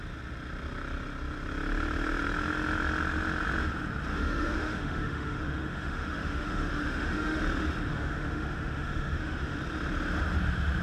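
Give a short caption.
Motorcycle engine running under way on a dirt road.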